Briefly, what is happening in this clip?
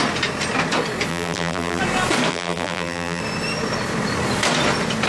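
JCB backhoe loader's diesel engine running steadily while its bucket works against a brick wall.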